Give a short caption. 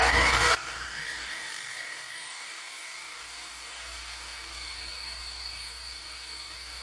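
A Bauer 14-inch, 15-amp corded concrete saw running with its blade in a cut through a thin steel panel.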